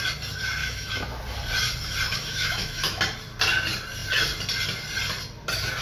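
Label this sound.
spoon stirring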